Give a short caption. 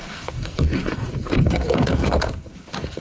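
Kayak paddling: a run of splashing, sloshing paddle strokes in the water with some sharp knocks among them.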